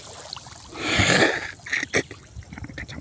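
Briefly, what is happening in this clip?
Swamp water sloshing and splashing around a person wading chest-deep.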